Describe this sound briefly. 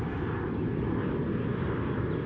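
An airplane flying over.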